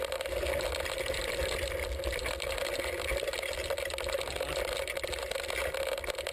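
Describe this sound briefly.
Hardtail mountain bike ridden over a rocky dirt singletrack, heard through a handlebar-mounted camera: a loud, steady rushing noise with constant rattling and clicking of the bike over the rough ground.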